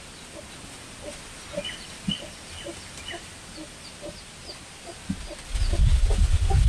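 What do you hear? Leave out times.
Marker writing on a whiteboard.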